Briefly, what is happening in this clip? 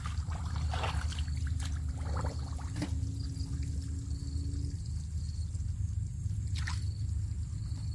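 Bare feet wading through shallow muddy water, squelching and sloshing as they sink and pull free, with a few louder splashes.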